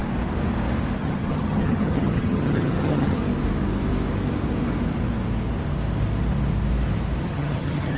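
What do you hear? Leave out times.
Steady low rumble of city street traffic, even throughout with no distinct events.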